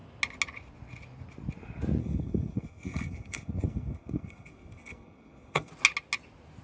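Metal tool clicking and scraping against the emergency lock lever inside the hole in a VW Golf's door edge, turning the lock by hand. It makes a few sharp metallic clicks, three close together near the end and the loudest just after, with low muffled rumbles in the middle.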